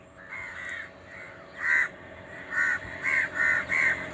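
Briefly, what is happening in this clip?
Crows cawing in bouts of several short calls in quick succession, with pauses between bouts.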